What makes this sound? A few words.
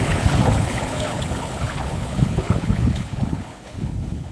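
wind and water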